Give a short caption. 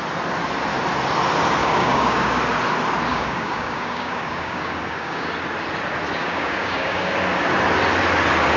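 Road traffic: motor vehicles passing one after another, each rising and fading away.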